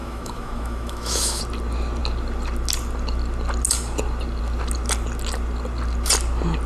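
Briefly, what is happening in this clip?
Close-miked eating of spaghetti with meat sauce: wet chewing and slurping of noodles, with scattered sharp mouth clicks.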